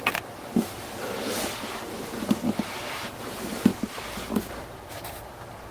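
Soft, scattered knocks and clicks with a little rustling over a quiet room background: movement and handling noise from someone carrying a handheld camera along the shelves.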